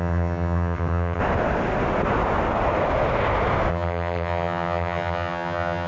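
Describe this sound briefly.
Boeing 767 airliner on final approach, its jet engine noise growing louder as it nears.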